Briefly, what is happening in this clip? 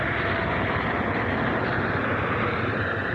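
A car passes on the rain-soaked road, its tyres hissing through standing water.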